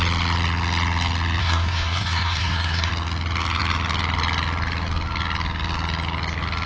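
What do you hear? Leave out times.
Cessna's piston engine and propeller droning as the plane climbs away after takeoff.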